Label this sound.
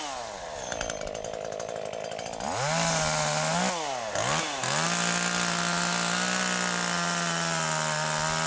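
chainsaw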